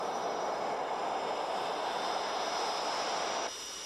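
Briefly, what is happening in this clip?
Lockheed F-117 Nighthawk's twin F404 turbofan engines running on the ground as it taxis: a steady jet rush with a high turbine whine.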